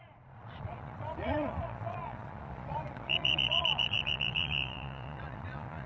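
A referee's whistle blown as a rapid string of short, shrill blasts for about a second and a half, midway through, over distant shouting from players and sideline spectators.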